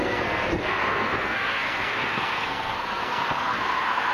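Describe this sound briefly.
Steady rushing noise of a thunderstorm's wind and rain.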